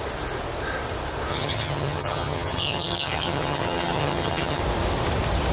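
Eurasian jay mimicking an owl's call, heard faintly amid woodland ambience. The wind noise gets louder about two and a half seconds in, and a short run of high bird notes follows just after.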